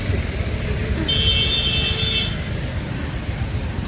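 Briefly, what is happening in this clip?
Low rumble of motorcycles and cars idling and creeping in stalled traffic.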